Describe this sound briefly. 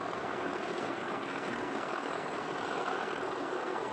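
Class 37 diesel locomotive's English Electric V12 engine running hard under power, heard from an open carriage window a few coaches behind, mixed with wheel and rail noise.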